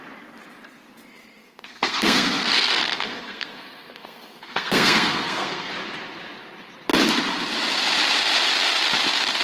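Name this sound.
fireworks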